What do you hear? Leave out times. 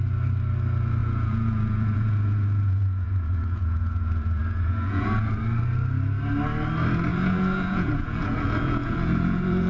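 Sport motorcycle engine running steadily at low revs as the bike rolls down the pit lane.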